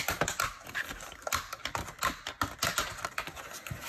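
Fingernails picking and tapping at the clear plastic shrink-wrap on a disc-bound notebook to open it: a string of sharp, irregular clicks and plastic crackles.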